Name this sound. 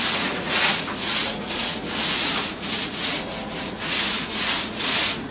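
paint roller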